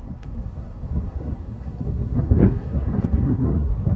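Wind buffeting the camera's microphone, a gusting rumble that grows stronger about halfway through.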